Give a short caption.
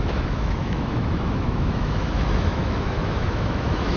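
Steady rush of ocean surf mixed with wind buffeting the microphone, a constant low rumble with no distinct events.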